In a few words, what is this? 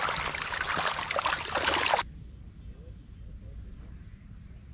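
water splash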